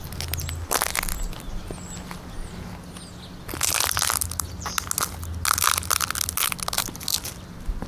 cracking walnuts underfoot
Stepping on walnuts. Tascam dr100 mkiii.
crack, cracking, crunch, crunchy, stepping, walnuts